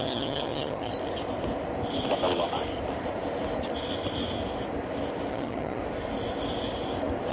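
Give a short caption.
Steady cockpit noise inside a flying F-16: a rushing hum of the jet engine and airflow.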